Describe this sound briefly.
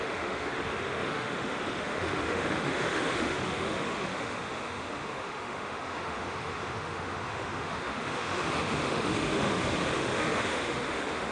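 Sea surf breaking and washing over rocks along a rocky, pebbly shore.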